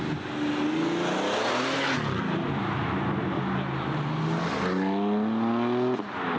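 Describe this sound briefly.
High-performance sports car engines accelerating hard one after another, each engine note climbing steeply in pitch, with sudden changes from one car to the next.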